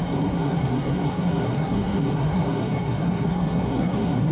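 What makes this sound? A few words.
machinery hum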